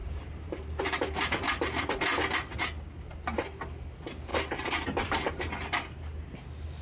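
Hoist chain clinking and rattling in two runs of quick metallic clicks, about a second in and again about three and a half seconds in, as an engine is lifted out of a car, over a steady low hum.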